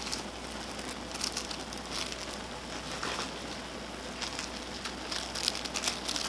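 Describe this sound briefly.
Small plastic seasoning sachets crinkling as they are torn open and shaken out over a block of dry instant ramen noodles, with scattered crackles as the dried flakes and powder land.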